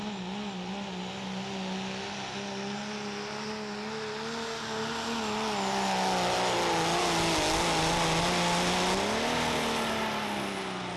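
Turbocharged diesel pickup truck at full throttle pulling a weight-transfer sled, the engine's pitch wavering rapidly at first. It grows louder about halfway through, then the pitch drops near the end as the truck comes off the throttle.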